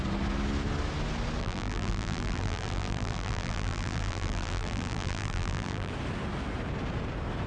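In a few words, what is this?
motorcycle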